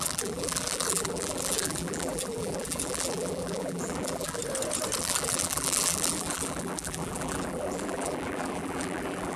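Steady rushing wind and road noise from a bicycle rolling along a paved trail, the air rushing over the microphone of a camera carried by the rider.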